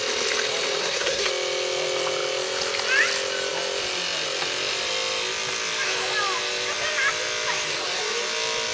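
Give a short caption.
Small electric drive motor of a radio-controlled model boat running with a steady buzzing whine.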